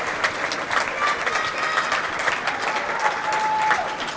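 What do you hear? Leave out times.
Spectators and players in a school gym applauding steadily, many scattered individual claps blending into one continuous patter.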